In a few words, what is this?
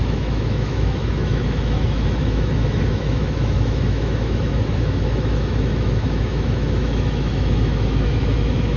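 chainsaw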